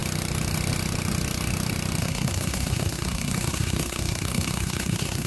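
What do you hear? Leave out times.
Old flathead Honda 2.2 hp single-cylinder engine running steadily at about 3600 RPM, belt-driving a 24-volt alternator at light load.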